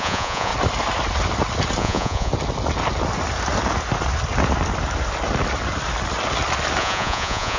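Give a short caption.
Cross-country skis hissing steadily over a groomed snow track.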